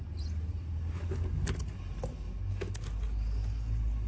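A steady low rumble with a few faint, scattered taps, like knife and squash pieces on a wooden cutting board.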